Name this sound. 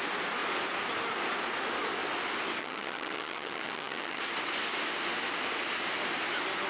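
surf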